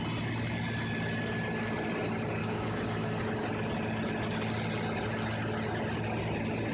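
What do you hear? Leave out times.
Cessna 185 floatplane's piston engine and propeller droning steadily, heard inside the cockpit on approach to a water landing.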